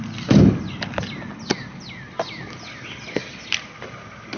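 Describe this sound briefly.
Car door handling.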